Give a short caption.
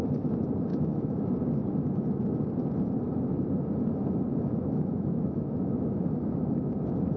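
Airliner cabin noise over the wing of an Airbus A321 taxiing: the steady hum and rush of its CFM56-5B turbofans at low thrust, with a faint steady whine above it.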